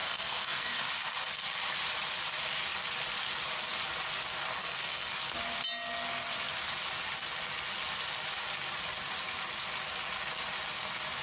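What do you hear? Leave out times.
Chopped onions dropped into hot oil for plov: a sudden loud sizzle that settles into steady frying.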